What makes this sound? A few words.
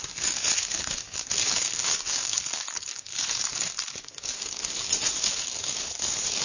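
plastic bag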